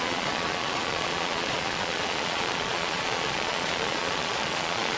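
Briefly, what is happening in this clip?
Furnace blower running, a steady loud rush of air with a faint steady whine, from the open cabinet while the furnace runs for its temperature-rise check.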